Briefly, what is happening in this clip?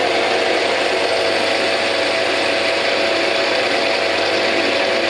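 Bernardo P 600 G metal lathe running steadily at about 560 rpm while a parting blade in a rear toolpost cuts off a steel bar, with a constant gear hum. There is no squeak, scream or rattle: the parting blade is cutting cleanly, without chatter.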